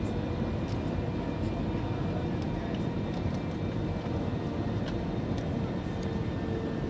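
Steady in-flight cabin noise of an Airbus A320-232: a dense rush of airflow and engine noise, with faint steady tones and a few light ticks. A hum strengthens a little near the end.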